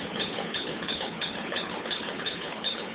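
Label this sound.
spoon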